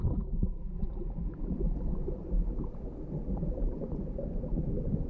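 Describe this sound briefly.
Muffled underwater rumble of a fast creek's current heard through a submerged action camera, the treble cut off and only a low churning left, with scattered small clicks and knocks.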